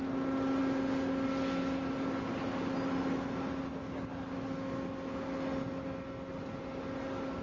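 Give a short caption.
Steady droning hum of the ship's crane machinery hoisting a railcar off the deck, with a constant even pitch over a background rush.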